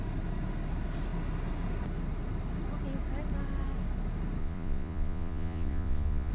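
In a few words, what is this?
car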